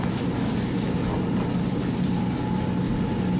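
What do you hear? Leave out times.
Steady low mechanical hum of commercial kitchen equipment.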